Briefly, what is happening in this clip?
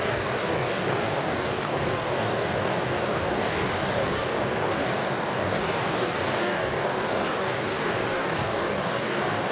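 Ocean surf: a steady wash and rumble of waves breaking.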